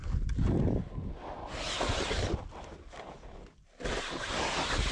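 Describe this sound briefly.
Dish soap water being poured over an inflated air mattress and spread by hand, with rubbing and scuffing on the mattress surface.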